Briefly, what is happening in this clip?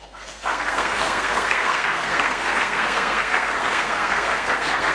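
Audience applauding.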